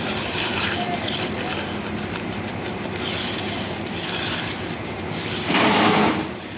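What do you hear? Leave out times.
A hand concrete edger scraping along the edge of freshly poured, still-wet concrete in repeated short strokes, over a steady low hum.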